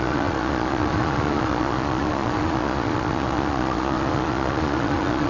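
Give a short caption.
Steady outdoor background noise with a constant low electrical-sounding hum.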